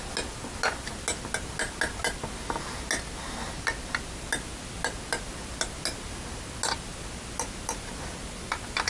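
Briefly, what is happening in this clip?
A 100-yen coin tapping on a Sakuma Drops metal tin: sharp metallic clicks in irregular runs.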